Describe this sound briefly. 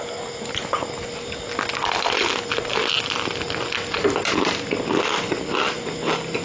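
Person eating a rolled rice paper (bánh tráng) snack close to the microphone.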